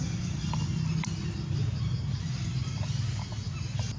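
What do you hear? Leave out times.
Insects chirring in a high, evenly pulsing trill over a low steady hum.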